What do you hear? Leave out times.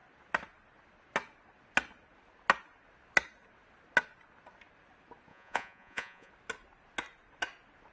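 Chopping.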